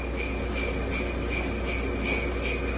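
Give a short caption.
Sleigh bells jingling in a steady, even rhythm.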